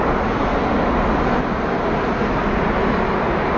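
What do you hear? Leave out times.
Airbus A380-841's four Rolls-Royce Trent 970 turbofans running at taxi power as the airliner lines up for take-off: a loud, steady jet roar. A high engine whine rides on top.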